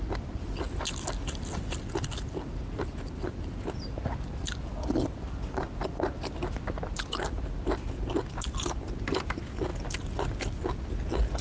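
A person chewing hed phaw (barometer earthstar mushrooms, Astraeus) from a curry close to the microphone, with irregular crisp crunches as their tough skins are bitten through.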